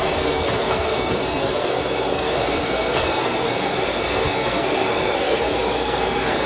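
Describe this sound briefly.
Steady rushing of water from a hand-held hose sprayer rinsing a wet dog, over an even mechanical hum.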